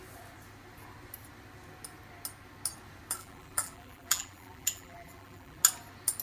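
Light clinks and taps against a small ceramic ramekin as a herb-and-garlic mixture is scraped out of it, about ten sharp clicks at roughly two a second, the loudest about five and a half seconds in.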